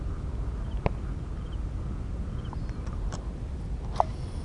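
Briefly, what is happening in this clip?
Spider Bison fishing reel clicking a few times, with a brief high whir of its spinning spool between the two loudest clicks as the lure is cast. Steady wind rumble on the microphone runs underneath.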